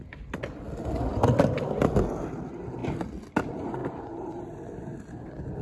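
Skateboard wheels rolling on concrete, swelling about a second in and then carrying on more softly. Sharp clacks of the board come through, the sharpest about three and a half seconds in.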